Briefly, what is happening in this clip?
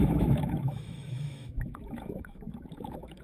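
Scuba diver breathing through a regulator underwater.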